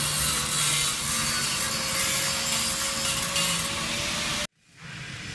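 Flux-cored arc welding: the steady crackling hiss of the arc, with a faint steady hum underneath. It cuts off abruptly about four seconds in, and quieter shop noise follows.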